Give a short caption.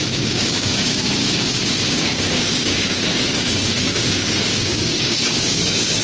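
Steady, loud machine noise of a sewing factory floor, with a CNC pattern sewing machine stitching through its programmed pattern on a template.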